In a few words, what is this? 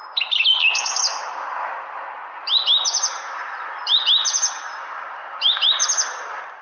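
bird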